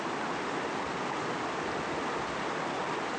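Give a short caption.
Steady rushing of a shallow river flowing over rocks and stones.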